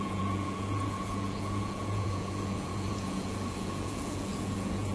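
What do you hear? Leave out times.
Bombardier AGC regional multiple-unit train at a station platform.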